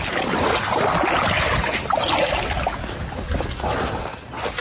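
Footsteps wading and sloshing through shallow floodwater, irregular splashes that die down to a quieter stretch about three seconds in.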